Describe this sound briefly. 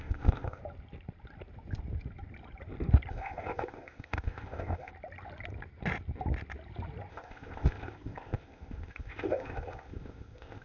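Water sloshing and splashing around a snorkeler, heard from just below the surface: muffled and low.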